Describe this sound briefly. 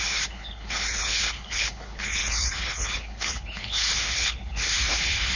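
Aerosol spray-paint can spraying in many short bursts with brief pauses between them, as paint is laid on a wall.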